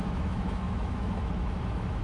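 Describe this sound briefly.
Single-engine light aircraft's piston engine at idle with the propeller turning during the landing rollout, heard close up from the cowling as a steady low drone with rushing air.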